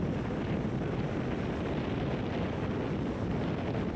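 Wind buffeting the microphone over the steady rush of breaking ocean surf.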